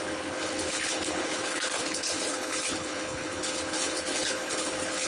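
Scattered light clicks and crackles of hands handling a coiled network cable, over a steady low hum.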